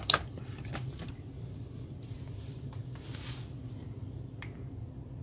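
Sharp clicks and taps from a Toshiba Portege R930 laptop being handled and its lid opened, the loudest just after the start, with a few fainter single clicks later, over a faint steady low hum.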